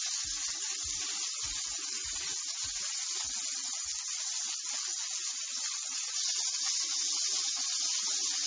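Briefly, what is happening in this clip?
Marinated beef steak slices frying in oil and sauce in a wok, with a steady, loud sizzle.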